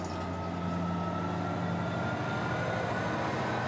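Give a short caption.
NJ Transit PL42AC diesel locomotive pushing a multilevel commuter train out of the station. Its engine and motor whine rise slowly in pitch as the train accelerates, loudest as the locomotive passes, with wheel and car rumble under it.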